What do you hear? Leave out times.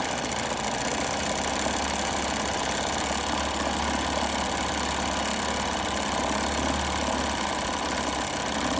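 Evinrude Mate 2 outboard's small single-cylinder two-stroke engine running steadily during a test run, its lower unit churning water in a test bucket.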